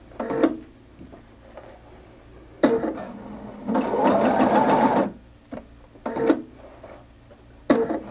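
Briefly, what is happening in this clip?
Sewing machine stitching bar tacks, a very close, full-width zigzag that comes out like a satin stitch.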